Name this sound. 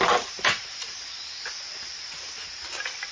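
knocks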